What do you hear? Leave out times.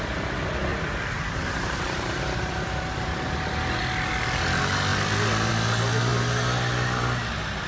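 Urban street traffic, cars and motor vehicles running by.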